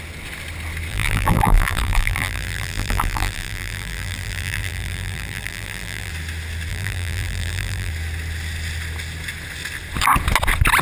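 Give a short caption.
Water from a dredger's wake rushing along a surfski's hull, over a steady low engine drone from the dredger running alongside.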